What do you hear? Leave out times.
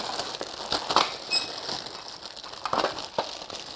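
Packaging being handled and unpacked: irregular crinkling and rustling.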